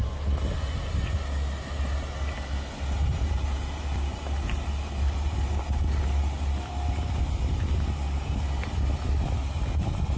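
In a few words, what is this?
truck engine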